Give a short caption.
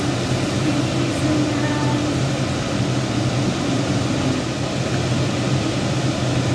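A steady low motor hum with an even rushing noise, unchanging in level.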